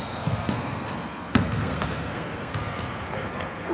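Basketball game on an indoor court: the ball bouncing on the floor with scattered thuds, the loudest about one and a half seconds in, and short high squeaks from sneakers on the court.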